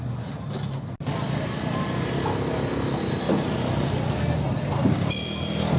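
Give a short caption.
Men's voices talking over the steady running of a vehicle engine.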